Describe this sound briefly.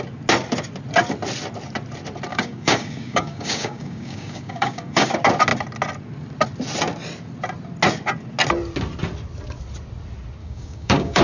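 Knife point punching vent holes through the thin metal lid of a popcorn tin being made into a char tin: a series of sharp clicks and pops.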